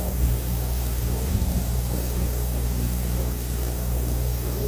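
A steady low hum with a faint hiss over it.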